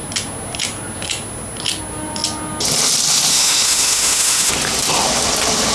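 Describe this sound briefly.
A run of about eight crisp snaps as fresh okra pods are broken and cut by hand.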